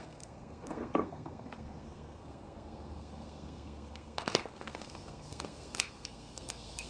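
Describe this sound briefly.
An alkali metal reacting with water in a porcelain evaporating dish: a string of sharp pops and crackles as the hydrogen given off ignites and explodes.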